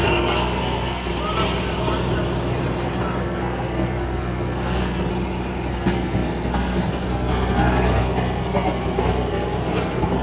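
A river ferry's engine running steadily under way, a constant drone with water rushing past the hull.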